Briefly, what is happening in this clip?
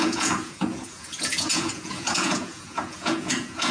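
Brass float valve being screwed by hand on its threaded pipe fitting: a few light clicks.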